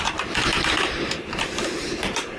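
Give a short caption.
Computer keyboard typing in short bursts of rapid keystrokes, with brief pauses between bursts.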